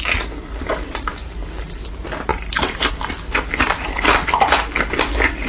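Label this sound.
chewing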